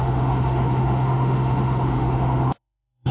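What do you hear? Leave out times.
A Kubota MU4501 tractor's four-cylinder diesel engine runs steadily under load while driving a six-foot Shaktiman rotavator through dry soil.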